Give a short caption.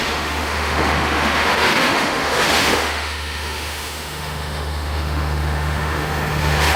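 Small sea waves breaking and washing up a sandy beach.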